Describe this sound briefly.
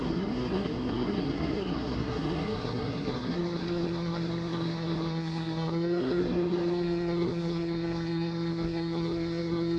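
Towing motorboat's engine running steadily at speed, with water and wind noise.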